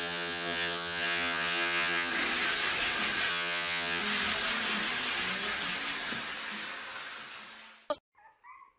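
Shower spray running steadily in a tiled shower stall, a constant hiss that cuts off suddenly near the end.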